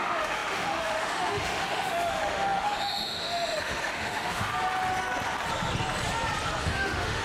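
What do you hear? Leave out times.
Basketball game sound echoing in a gymnasium: a ball bouncing on the hardwood court amid players' and spectators' voices, with a few short high squeals through it.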